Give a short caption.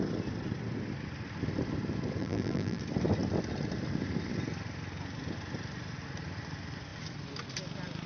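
Motor scooter riding along a road.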